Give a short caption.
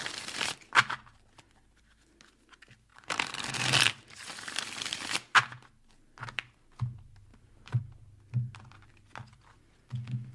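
A deck of tarot cards being shuffled.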